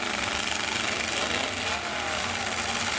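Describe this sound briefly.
Several pickup truck engines running and revving at once, their pitch rising and falling continuously as the trucks ram and push each other, with a few brief knocks.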